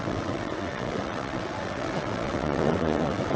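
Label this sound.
heavy machinery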